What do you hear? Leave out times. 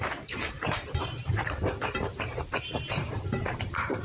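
Close-miked wet eating sounds: fingers squelching and pressing rice into curry gravy on a steel plate, mixed with mouth chewing and smacking.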